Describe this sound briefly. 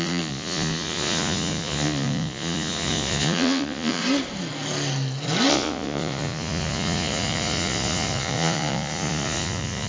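Lamborghini Aventador Roadster's V12 through an IPE Innotech valved exhaust, idling and blipped repeatedly with short throttle stabs, each rev rising and dropping straight back to idle.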